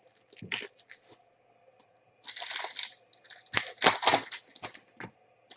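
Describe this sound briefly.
Foil Bowman Chrome trading card packs being torn open and crinkled, with the cards inside handled and flicked through.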